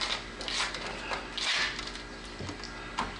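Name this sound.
lift motor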